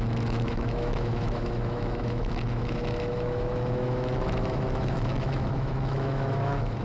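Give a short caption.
Ford Fiesta ST150's 2.0-litre four-cylinder engine heard from inside the cabin, revving up and dropping back through the gears at rally pace.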